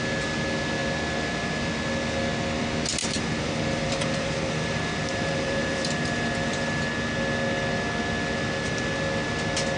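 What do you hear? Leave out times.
Steady cabin noise of a jet airliner in its climb: engine and airflow drone with a faint steady whine.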